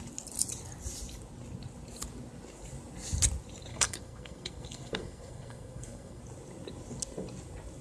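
A cat chewing and biting at scraps of meat: faint, irregular clicks and smacks, with a couple of louder knocks around three and a half seconds in.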